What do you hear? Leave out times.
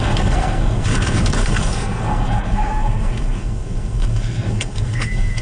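Road and engine rumble heard inside a moving car.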